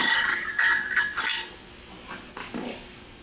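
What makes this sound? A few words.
drinking vessel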